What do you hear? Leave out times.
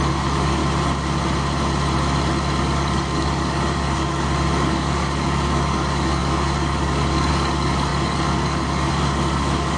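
Vermeer 630 stump grinder's gasoline engine running steadily.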